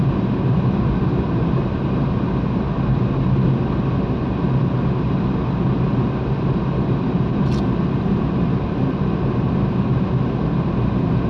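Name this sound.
car interior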